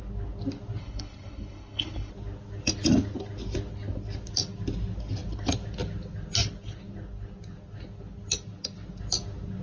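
Irregular sharp clicks and knocks of a hex screwdriver and the carbon-fibre top plate of a ZMR250 drone frame as the plate is screwed down onto its standoffs. About eight clicks, the two loudest clacks about two and a half and six and a half seconds in.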